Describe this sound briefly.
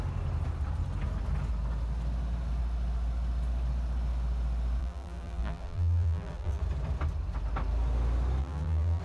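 Steyr-Puch Pinzgauer 710M army truck on the move, its air-cooled 2.5-litre inline-four running steadily with a whine heard in the cab.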